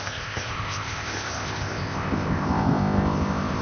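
Low, even rumble of outdoor background noise that grows louder from about one and a half seconds in.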